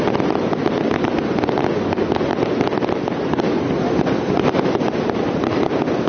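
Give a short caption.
Fireworks display: a steady barrage of many shells bursting together, heard as a dense run of rapid pops with no single big bang standing out.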